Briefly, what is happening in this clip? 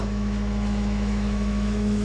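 Tow truck engine idling steadily.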